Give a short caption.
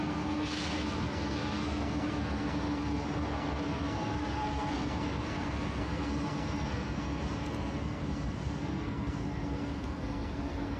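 Diesel locomotives of a BNSF intermodal train running down the grade.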